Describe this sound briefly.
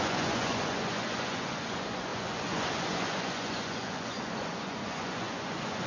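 Ocean surf.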